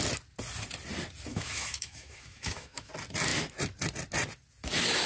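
Utility knife blade slitting packing tape along a cardboard box seam, in short scratchy strokes, with a louder, longer hiss near the end.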